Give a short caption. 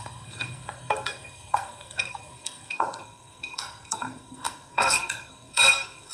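Raw chicken pieces being mixed by hand in a glass bowl of yogurt-spice marinade, with irregular sharp clicks and knocks against the glass.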